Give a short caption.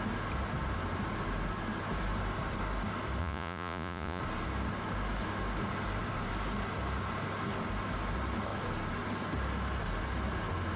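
Hot oil sizzling and bubbling steadily in a frying pan as small pieces of food fry in it.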